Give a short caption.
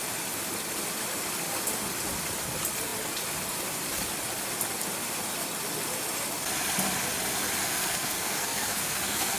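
Steady rushing of a waterfall pouring down the rock wall of an elephant enclosure.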